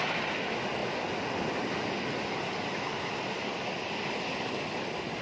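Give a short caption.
Sea waves breaking and washing up a pebble beach.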